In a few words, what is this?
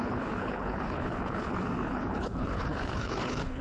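tractor engine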